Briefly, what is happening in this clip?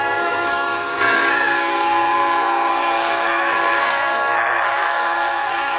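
Katy (Missouri-Kansas-Texas) diesel freight locomotive's air horn held in one long, steady blast, a chord of several tones.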